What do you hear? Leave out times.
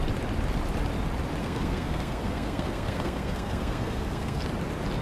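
Steady rain, an even hiss with a low rumble underneath, from a background ambience track.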